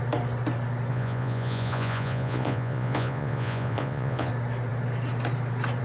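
A series of irregular light clicks and handling noise as the button ring on the front of an Etenwolf Vortex S6 cordless tire inflator is pressed, over a steady low background hum.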